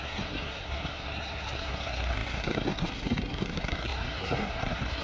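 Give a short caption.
Farm tractor's diesel engine running steadily as it pulls a spring-tine cultivator through the field.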